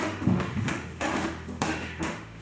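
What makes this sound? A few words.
punching ball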